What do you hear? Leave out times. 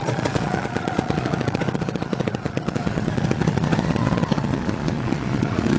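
Trials motorcycle engine running at low revs with a rapid popping beat from the exhaust, and throttle blips as the bike is ridden through the section.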